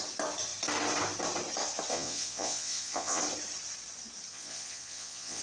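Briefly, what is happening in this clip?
Sliced onions being stirred and scraped around a metal kadai with a spatula.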